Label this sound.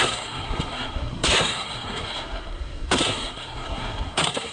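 gunshot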